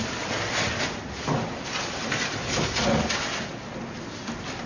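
Cooktop dust-collection bag rustling and crinkling as it is pulled off from under a freshly cut cooktop opening, an irregular run of rustles and scrapes.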